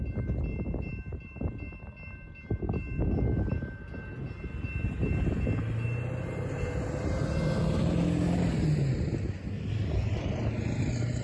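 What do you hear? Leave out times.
Railroad crossing warning bell ringing rapidly against heavy wind noise on the microphone.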